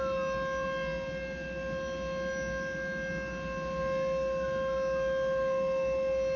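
Outdoor tornado warning siren sounding a loud steady tone, with a fainter siren pitch rising and falling about every four to five seconds behind it. Rain and passing traffic make a low rushing noise underneath.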